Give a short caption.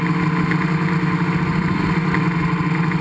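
Gaui 500X quadcopter's four brushless motors and propellers humming steadily in flight, heard from the camera mounted on the frame, with a low rumble underneath that comes and goes.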